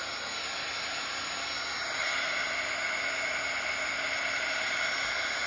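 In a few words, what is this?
heat tool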